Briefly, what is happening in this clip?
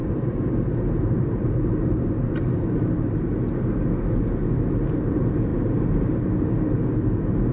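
Steady road and engine noise inside a moving car's cabin at highway speed.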